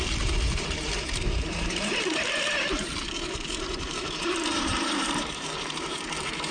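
Traxxas TRX-4 RC crawler's electric motor and geartrain whirring in several short bursts of throttle as it climbs a steep rock face; the whine rises and falls in pitch with each burst. The first half is the loudest.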